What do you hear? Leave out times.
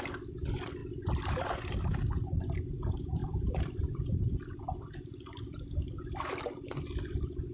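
Sea water splashing and sloshing against the hull of a small wooden fishing boat in irregular washes, over a steady hum from the boat's diesel engine.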